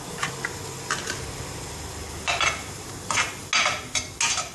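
Diced pancetta being stirred in a non-stick frying pan: a utensil scraping and knocking against the pan about six times in the second half, over a faint sizzle of the pancetta starting to fry in hot oil.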